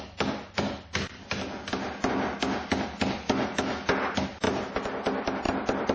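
Rolling pin bashing Nice biscuits inside a plastic bag, crushing them to fine crumbs: repeated sharp thuds, about three a second.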